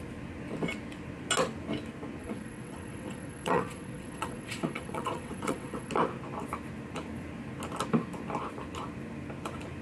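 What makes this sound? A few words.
screwdriver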